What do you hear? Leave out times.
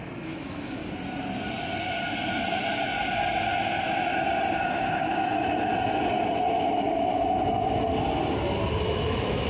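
MTR East Rail line MLR electric train pulling out of the station and accelerating away.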